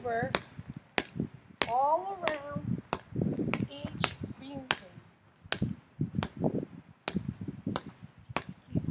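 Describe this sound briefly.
Basketball being dribbled on asphalt.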